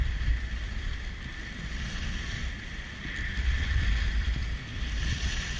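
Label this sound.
skis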